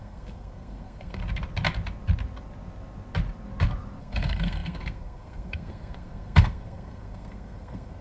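Computer keyboard typing, faint: a few quick bursts of keystrokes, then a single louder click about six and a half seconds in.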